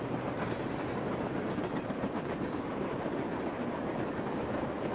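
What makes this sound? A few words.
freight train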